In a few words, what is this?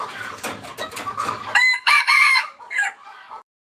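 rooster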